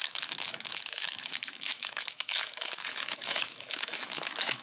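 Foil wrapper of a Dragon Ball Super Card Game booster pack crinkling in gloved hands as it is handled, a dense run of sharp crackles.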